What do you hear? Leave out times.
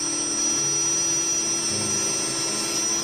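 Small electric blower running steadily with a thin high whine over a low hum. It blows air across a PVC T-fitting, and the Venturi effect sucks air up the pipe.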